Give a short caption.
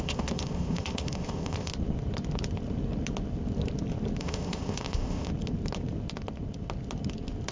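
Wood fire burning: frequent sharp crackles and pops over a steady low rumble.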